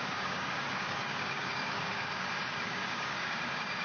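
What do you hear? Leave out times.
Claas Lexion combine harvester working in wheat: a steady drone of the diesel engine and the threshing machinery, with no sudden events.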